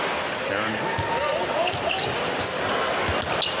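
Basketball arena crowd noise with a ball dribbling on the hardwood court and faint voices in the crowd.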